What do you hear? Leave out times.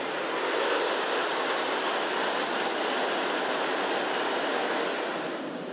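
Football stadium crowd noise: a dense, steady din of many voices from the stands.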